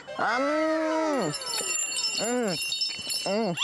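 Wordless voice calls, each rising and then falling in pitch: a long one over the first second and a half, then shorter ones about two and a half and three and a half seconds in, ending with quick upward glides.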